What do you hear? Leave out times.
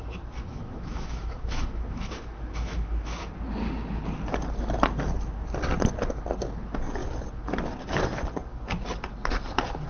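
Cardboard jigsaw puzzle pieces handled by fingers: irregular little clicks and taps as pieces are picked up and dropped, and brushing scrapes as the hand sweeps and rummages through pieces lying on the cardboard of the box.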